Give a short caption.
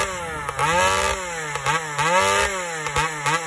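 Homelite chainsaw with its muffler removed, running loud and open: revved in many short throttle blips.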